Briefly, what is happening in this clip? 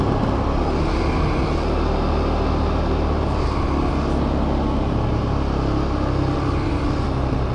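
CF Moto ATV engine running steadily under way, with heavy low rumble.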